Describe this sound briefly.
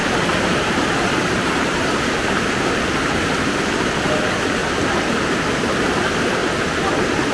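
Steady rush of flowing river water, an even unbroken noise.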